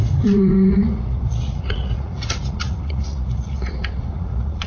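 Scattered light clicks and ticks of small parts being handled: the hands and plastic movement of a DIY 3D wall clock kit being picked up and fitted together. A brief hummed voice sounds about half a second in.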